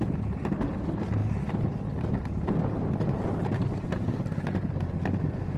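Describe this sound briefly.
Alpine slide sled running down its concrete track: a steady rumble with frequent sharp clicks and knocks throughout the ride.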